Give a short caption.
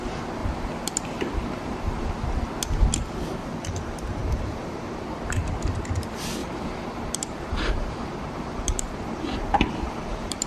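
Computer mouse clicks and keyboard key presses, scattered singly and in short groups with pauses between, over a low steady hum.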